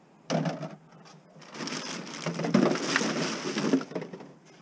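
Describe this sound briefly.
Plastic drink bottles and jugs in plastic bags crinkling and knocking as they are handled, in irregular bursts.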